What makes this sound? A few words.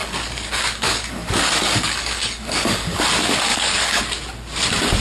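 packing paper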